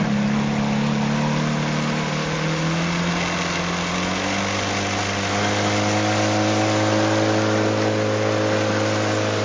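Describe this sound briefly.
Boat outboard motor running on the river.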